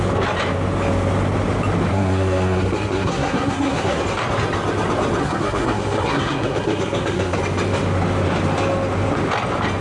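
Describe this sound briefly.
Sany SY240C-9 crawler excavator working: its diesel engine runs steadily under load with a constant hum and whine, while the bucket scrapes and clanks in rock and soil several times.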